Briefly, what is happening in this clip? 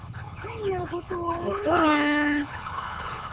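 Chickens clucking and calling.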